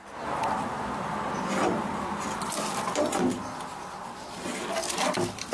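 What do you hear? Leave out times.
Tools and rusty metal parts of a Copeland refrigeration compressor clinking and knocking as it is taken apart: a string of sharp metallic clicks and knocks in clusters, with short pauses.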